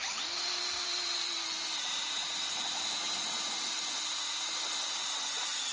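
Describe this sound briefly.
DeWalt 18-volt cordless drill on low speed boring into a stainless steel tower tube, forced down by a ratchet strap acting as a makeshift drill press.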